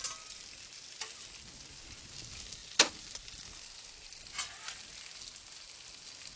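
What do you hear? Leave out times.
Chicken breasts, bacon, mushrooms and onions sizzling in oil on a flat-top steel griddle, a steady hiss.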